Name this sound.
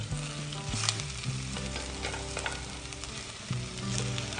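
frying food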